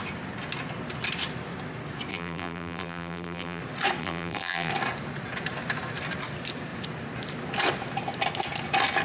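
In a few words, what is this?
impact wrench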